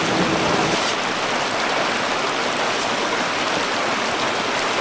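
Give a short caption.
Small icy woodland brook running over rocks in a little cascade, a steady rushing and splashing of water.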